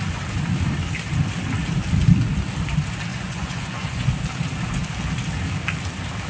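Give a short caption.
Rain falling steadily on a flooded street, splashing into the standing water.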